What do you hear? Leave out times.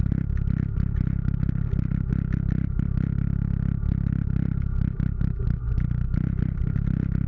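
ATV engine running steadily while the machine travels over a rocky trail, with rattling and clattering as it jolts over the rocks.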